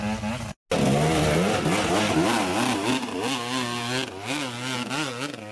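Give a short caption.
Enduro motorcycle engine revving hard, its pitch rising and falling over and over as the bike churns through deep mud.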